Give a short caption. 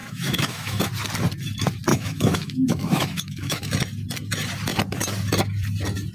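Digging in hard, crumbly soil around a taro corm: many short scrapes and crunches of dirt being broken up and pulled away.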